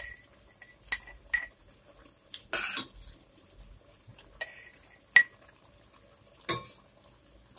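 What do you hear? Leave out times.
Metal spoon clinking and scraping against a stainless steel pot and a glass jar as cooked red pepper pieces are spooned into the jar: scattered short clinks at irregular intervals, some ringing briefly.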